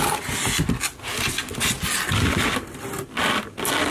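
Cardboard and paper packaging rustling and scraping as a packed box is pulled out of a cardboard carton and opened, with irregular rubs and light bumps.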